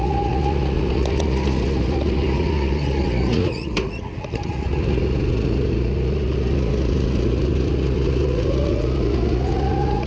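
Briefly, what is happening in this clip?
Go-kart engine running at speed on the track.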